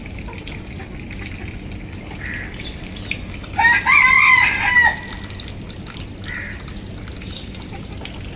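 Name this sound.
rooster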